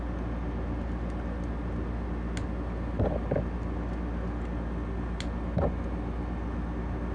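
Plastic Lego pieces being handled and pressed together: a few small clicks and knocks, a pair a little before the middle and the loudest one about three quarters of the way through, over a steady low hum.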